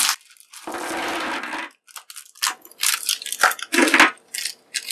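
A small plastic hardware bag crinkling and being torn open with about a second of steady ripping, then small metal connector cubes spilling out and clattering onto the desk in a run of irregular clinks, with more bag rustling.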